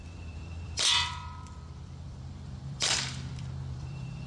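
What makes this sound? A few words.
BB pistol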